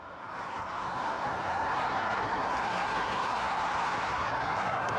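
Fighter jet's engines roaring in flight as the delta-wing jet climbs and banks overhead. The roar swells up over the first second or two, then holds steady.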